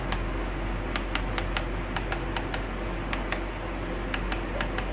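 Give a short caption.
Plastic buttons clicking as they are pressed to step through the menu, about twenty sharp clicks, often in quick pairs. Under them runs the steady whir of the mini LED projector's cooling fan.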